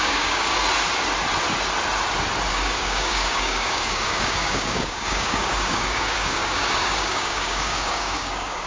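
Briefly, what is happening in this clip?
Electric-hauled intermodal container freight train passing close at speed: a steady loud rush of wheels on rails.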